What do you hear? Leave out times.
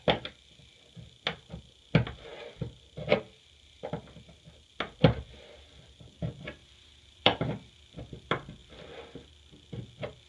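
Crescent wrench clicking and knocking against a bathroom faucet's valve-stem nut in irregular short strokes, as it is refitted on the nut and turned to tighten it down.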